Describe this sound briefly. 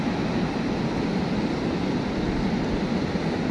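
Heavy surf breaking on a sandy beach in a rough sea: a steady, even rush of waves with no single break standing out.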